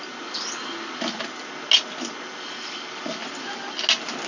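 Plastic centrifuge tubes and their caps being handled: two sharp clicks about two seconds apart, with faint handling noise between them.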